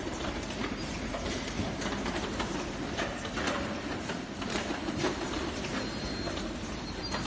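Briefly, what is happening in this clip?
Yogurt-cup case-packing line running: conveyors and plastic cups rattle steadily, with many sharp clicks from the robot packer and the cups, over a low machine hum.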